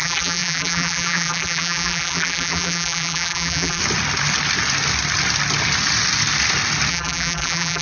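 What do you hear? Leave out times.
Eggs and garlic sizzling and crackling in hot rice bran oil in a nonstick frying pan while a spatula scrambles them.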